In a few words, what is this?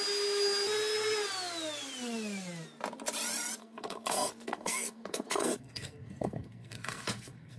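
power tools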